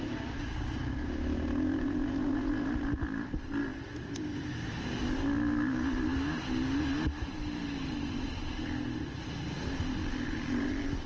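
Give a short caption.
Motocross bike's engine heard from its onboard camera while racing, its pitch rising and falling with the throttle, with several short lulls where the throttle is shut off.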